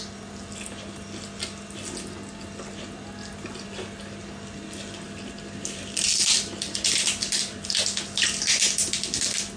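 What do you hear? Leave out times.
Close-up eating sounds: a few faint wet mouth clicks.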